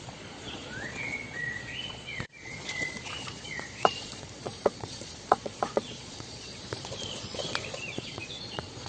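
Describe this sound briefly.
Scattered clicks and knocks of a wooden spoon on a copper serving tray as rice is spooned out.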